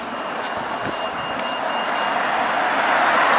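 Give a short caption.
A car passing on the road alongside.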